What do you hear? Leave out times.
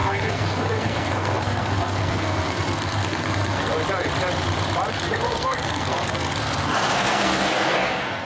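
Fuel funny car engines: supercharged nitromethane V8s. They idle steadily.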